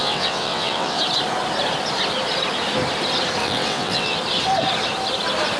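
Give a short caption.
Many small birds chirping busily and continuously, over a steady outdoor background hum.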